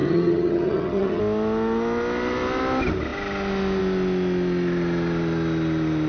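Kawasaki Ninja H2's supercharged inline-four through a Brock's aftermarket exhaust, rising in pitch under throttle. About two and a half seconds in there is a short break and the pitch drops, as on an upshift, and the engine note then eases slowly down.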